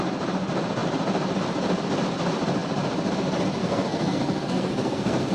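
DR class 52 steam locomotive 52.1360-8 working hard as it approaches, its loud exhaust beats coming so fast they run together into a steady chuffing that grows slowly louder.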